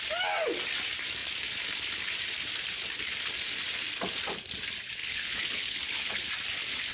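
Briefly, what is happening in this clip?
Water hissing and spraying steadily from a broken pipe.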